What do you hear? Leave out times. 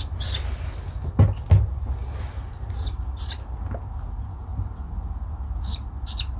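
Snowy owl chicks giving short, high-pitched begging calls at irregular intervals.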